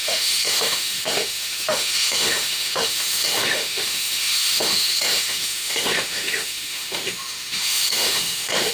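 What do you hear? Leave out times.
Food deep-frying in a wok of hot oil, sizzling steadily as it is stirred.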